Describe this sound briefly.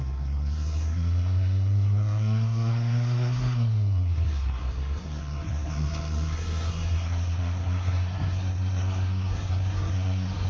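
Motor vehicle engine running on the move, over a steady hiss.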